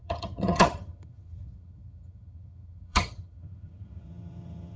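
Several sharp clicks from the toggle switch on a tweed Fender 5E3 Deluxe tube amp. About three seconds in, a single sharp pop as a guitar cable is plugged into the amp's input jack. From about four seconds in, a steady buzzing hum with many overtones comes up through the amp's speaker.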